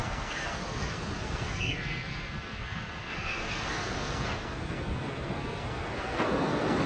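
Ocean surf washing over rocks along the shore, with wind buffeting the microphone. The surf gets louder near the end.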